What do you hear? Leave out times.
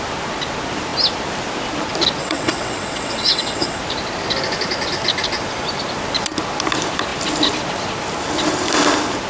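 Birds chirping now and then in short high notes over a faint steady background.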